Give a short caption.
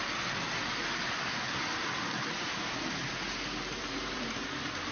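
Märklin model train running on the layout's metal track: a steady rolling noise with a few small clicks.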